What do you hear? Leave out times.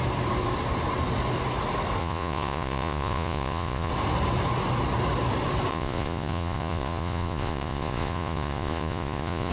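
Scania R450's 13-litre six-cylinder diesel idling steadily.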